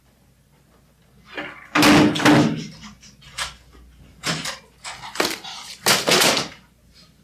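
A door slams shut about two seconds in. Several more shorter knocks and thuds follow over the next few seconds.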